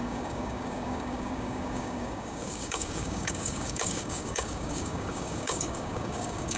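Car-cabin noise of a car rolling slowly along a gravel road, with five sharp clicks in the second half, most of them about half a second apart.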